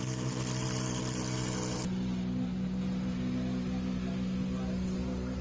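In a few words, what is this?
car engine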